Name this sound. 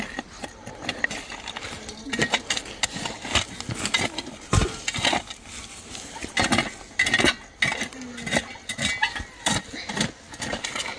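clinking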